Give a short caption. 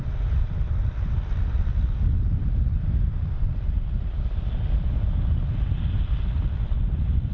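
Large articulated farm tractor's diesel engine running steadily, a continuous low rumble, with wind buffeting the microphone.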